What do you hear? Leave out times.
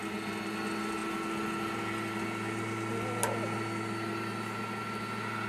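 Electric mini loader's motors running under heavy load, a steady electric hum with several fixed tones while it strains to lift a full bucket of sand.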